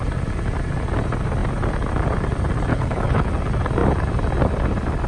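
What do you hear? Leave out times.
Helicopter cabin noise in flight: a steady, loud low drone of the rotor and engine.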